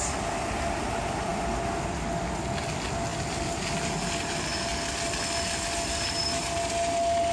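Steady rolling and wind noise of a bicycle ride along a paved bike lane, with a thin steady whine that grows louder near the end.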